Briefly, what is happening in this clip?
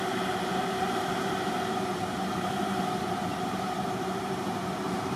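Steady engine hum, as of a motor idling, made of several steady tones over a haze of noise.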